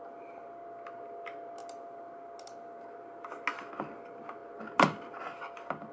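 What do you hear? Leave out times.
Computer keyboard clicking and rattling: scattered key clicks and a few heavier knocks as the keyboard is handled and lifted, over a faint steady hum.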